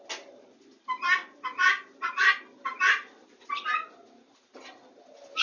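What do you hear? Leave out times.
Helmeted guineafowl flock calling.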